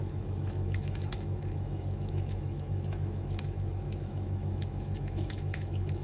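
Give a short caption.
Raw chicken mince being pressed and patted into a patty between wet hands: soft sticky squelches and scattered small clicks, over a steady low hum.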